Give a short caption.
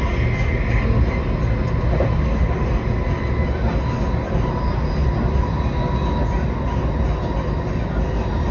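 Inside a passenger car of the Arlanda Express electric train running at speed: a steady low rumble of wheels on rail, with a faint steady whine above it.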